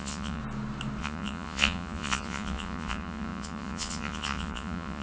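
Computer keyboard keys clicking at irregular intervals, faint, with a steady low hum underneath.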